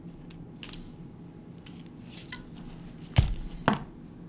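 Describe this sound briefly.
Small parts and hand tools handled by hand: faint scattered ticks.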